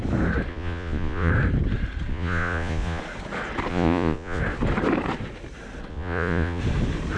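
Mountain bike descending a rough trail at race pace: wind buffeting the microphone, with the rattle and knocks of tyres and bike over the ground.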